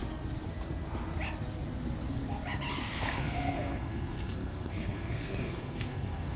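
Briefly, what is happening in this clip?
A steady, high-pitched insect drone.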